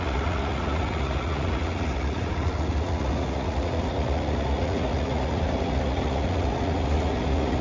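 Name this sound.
tractor engine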